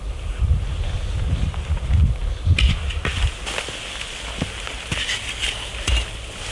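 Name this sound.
campfire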